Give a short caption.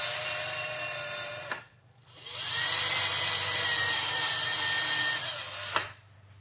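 Ryobi cordless drill spinning a buffing pad against a painted motorcycle helmet to polish out sanding scuffs. The motor whine starts and stops in four runs, rising in pitch as each run spins up and sagging briefly when the pad is pressed harder.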